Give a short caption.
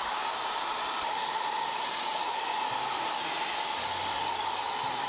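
Hair dryer running steadily, blowing a wet dog dry.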